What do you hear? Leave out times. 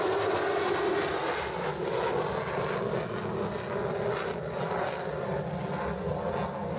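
Jet roar of an EA-18G Growler's twin GE F414 turbofans as the fighter pulls up into a climb.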